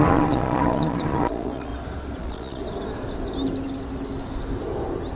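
Small birds singing in short chirps, with a rapid trill about four seconds in. A faint steady hum underneath stops abruptly about one and a half seconds in.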